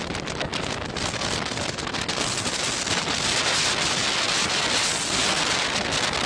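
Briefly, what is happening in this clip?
Strong wind blowing across the microphone aboard a sailboat in heavy weather, over the rush of choppy water.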